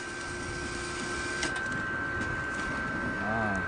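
Small electric blower fan of a portable fire pit running at full speed, a steady whir with a thin high whine, forcing air onto freshly lit wood for quick ignition. A few faint clicks come about one and a half seconds in.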